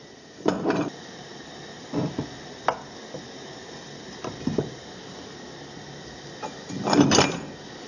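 The end cap and housing of a DC electric plow-pump motor being handled on a steel workbench: about five knocks and scrapes of metal on metal, the loudest near the end, over a faint steady hiss.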